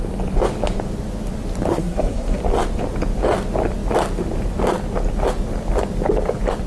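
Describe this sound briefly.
Close-miked mouth sounds of a person chewing a mouthful of fried ice cream.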